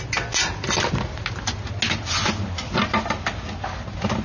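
Irregular knocks and scraping as a sulcata tortoise rams a whole papaya with the pointed front of its lower shell, pushing the fruit against a plastic tub to split it open.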